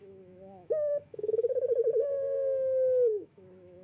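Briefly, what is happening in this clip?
A male Barbary dove (domestic ringneck dove) cooing over and over.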